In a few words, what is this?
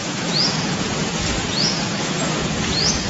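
bird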